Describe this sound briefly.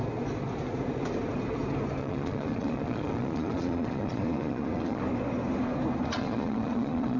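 Steelmaster TDF 1.6 sixteen-station roll former running, its 3 kW motor and rows of forming rollers humming steadily as a galvanised steel sheet is fed through and rolled into a 25 mm TDF duct flange.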